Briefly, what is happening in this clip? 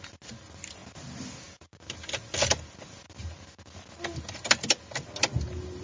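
Several sharp clicks and light rattles inside a car.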